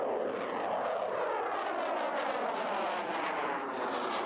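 HAL Tejas delta-wing jet fighters flying over in formation: continuous jet engine noise, its pitch sliding downward as they pass.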